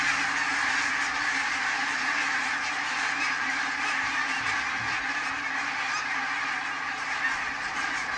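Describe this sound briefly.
A flock of barnacle geese calling, many calls overlapping without a break.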